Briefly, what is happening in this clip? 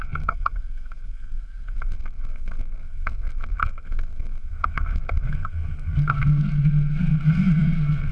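Wind buffeting the microphone in a steady low rumble, with scattered sharp clicks and scrapes of trekking-pole tips and boots on snowy rock.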